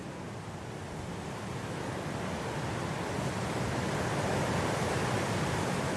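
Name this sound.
rain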